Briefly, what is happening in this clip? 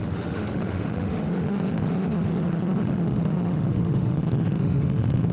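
Vega rocket's P80 solid-fuel first-stage motor burning during liftoff.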